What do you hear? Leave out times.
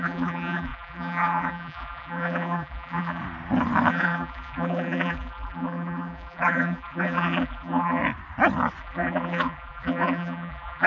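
Dog growling and yipping: many short growls and sharp yips, one after another with hardly a pause.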